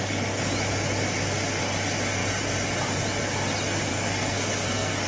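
Steady low hum over constant background noise, with a few faint, short, high chirps from the young quail chicks.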